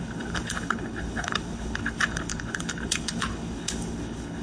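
Bit key being turned and jiggled in the keyhole of an antique surface-mount rim lock: irregular metallic clicks and rattles as the bit catches on the lock's lever, the loudest click near the end. The key still turns stiffly, the sign that the bit's cut is not yet deep enough.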